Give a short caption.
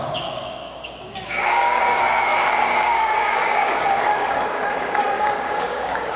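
Live sound of an indoor basketball game: a ball bouncing on the hardwood court amid crowd and player voices echoing in the arena hall.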